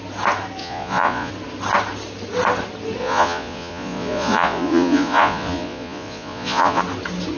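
Kitchen knife slicing garlic cloves on a plastic cutting board: single sharp knocks of the blade on the board, about one every three-quarters of a second.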